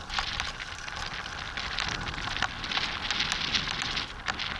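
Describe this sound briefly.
Land yacht rolling on tarmac under sail.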